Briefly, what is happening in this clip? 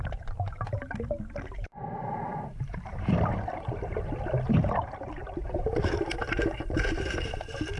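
Muffled underwater sound of river water heard through a submerged camera: a steady rushing and gurgling of the current.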